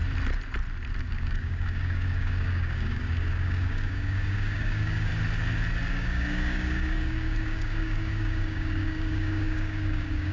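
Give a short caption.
Yamaha Sidewinder snowmobile's turbocharged three-cylinder four-stroke engine running at trail speed, heard from on board with track and rushing noise.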